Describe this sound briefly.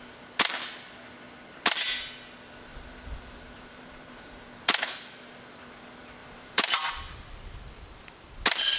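WE SCAR gas-blowback airsoft rifle fired in single shots.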